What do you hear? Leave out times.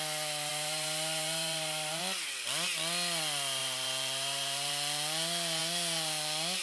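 Two-stroke chainsaw cutting into a tree trunk at high revs, its pitch sagging and recovering as the chain bites into the wood.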